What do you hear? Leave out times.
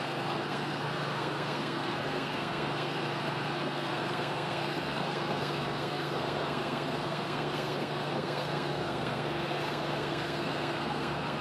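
A boat's engine running steadily under way, a constant low hum over a steady rush of water.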